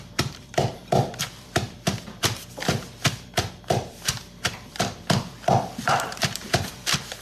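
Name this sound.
mortar and pestle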